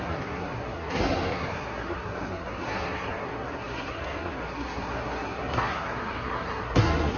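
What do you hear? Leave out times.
Ice hockey play in an arena: a steady hiss of skates and sticks on the ice.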